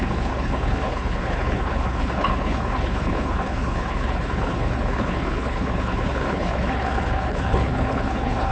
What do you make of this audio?
Soundscapes > Urban
field recording of the postboat being hoisted ashore